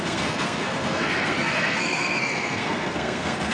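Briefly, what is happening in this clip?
Vintage fairground Skid ride running: a steady loud rumble and rattle of its cars going round the track.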